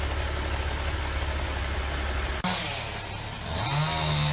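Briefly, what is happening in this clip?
A crane truck's engine runs steadily.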